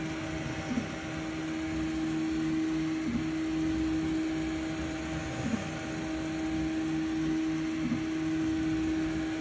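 Sovol SV08 3D printer running as it prints a first layer: a steady mechanical hum with one strong tone, briefly wavering in pitch about every two and a half seconds.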